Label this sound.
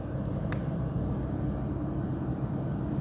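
marker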